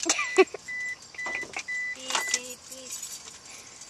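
Car's warning chime beeping repeatedly, about two short high beeps a second, stopping about two and a half seconds in.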